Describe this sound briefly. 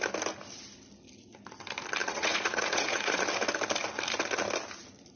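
Dried fava beans clattering as they are dropped by hand through a paper cone into a plastic bottle. The clicking is dense and comes in three spells.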